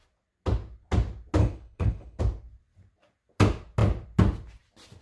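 Plastic door sill trim on a Ford Explorer being knocked down by hand so its tabs snap into their clips: two runs of knocks, about two a second, the last few weaker.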